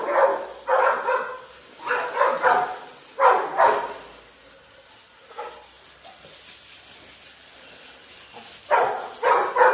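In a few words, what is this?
dog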